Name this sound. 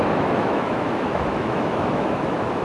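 noise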